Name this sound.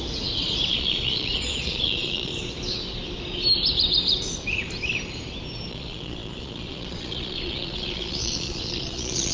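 birds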